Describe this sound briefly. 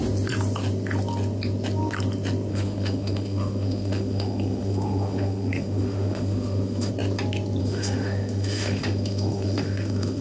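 Close-up chewing and crunching of crispy breaded fried shrimp and salad.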